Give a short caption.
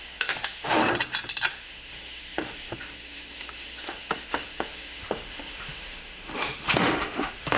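A metal pick clicking and scraping against a 4L60 valve body while prying a small retaining clip out of its bore: many light metallic ticks.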